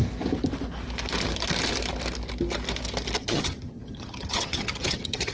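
Plastic food packaging crinkling and rustling, with irregular clicks and knocks from plastic refrigerator shelves and drawers, as someone rummages through a fridge. A steady low hum runs underneath.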